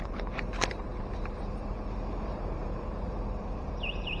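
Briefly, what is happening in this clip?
Steady low rumble of road traffic.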